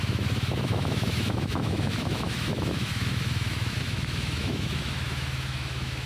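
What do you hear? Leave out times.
Motorcycle engine running at a steady low speed while riding, gradually getting quieter.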